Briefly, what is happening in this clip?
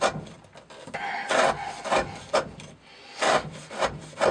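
Chris Reeve Sebenza 21 folding knife with its factory-sharpened V edge carving curled shavings off a wooden stick, a sharpness test of the edge.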